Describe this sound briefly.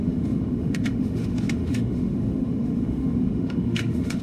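Irregular light clicks and ticks as a small screwdriver works the screws out of a Logitech G703 mouse's plastic shell and the tiny screws are set down, over a steady low hum.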